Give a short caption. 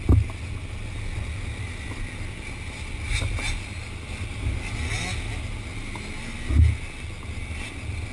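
Wind rumbling on the microphone, with distant motocross bike engines buzzing faintly and a few sharp thumps.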